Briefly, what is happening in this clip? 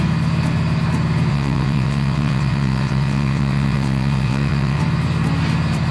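Steady low hum of a tyre changer's electric turntable motor running, with faint regular ticking over it.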